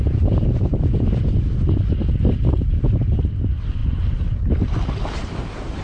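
Loud wind buffeting the microphone, over choppy lake water lapping against a kayak.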